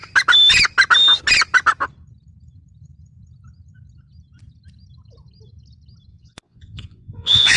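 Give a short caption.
Gray francolin calling.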